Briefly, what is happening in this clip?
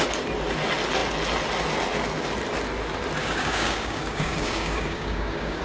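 Thin soft plastic snack bag crinkling and rustling as it is handled and opened.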